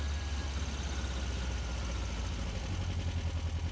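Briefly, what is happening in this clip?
Air-cooled 2007cc flat-four engine with twin Weber 48 IDA carburettors in a 1973 VW Beetle 1303S, running hard while driving.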